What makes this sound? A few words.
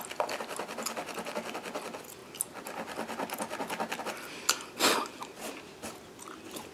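gum chewing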